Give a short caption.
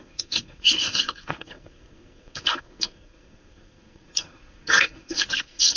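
Scattered clicks and short rustles of someone handling things at a desk, a dozen or so irregular sounds.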